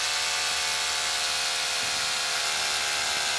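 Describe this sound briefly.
Teeno SDS Plus rotary hammer drill boring into concrete with an 8 mm masonry bit, its motor whining under load.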